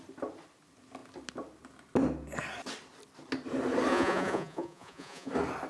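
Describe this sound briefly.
Heavy metal reel-mower cutting unit being handled and tipped over on a wooden workbench.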